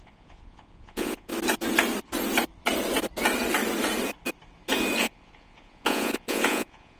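Rotary cap compression moulding machine running, giving off a string of irregular short bursts of hissing noise, some lasting under half a second and one about a second long, which start a little over a second in and stop shortly before the end.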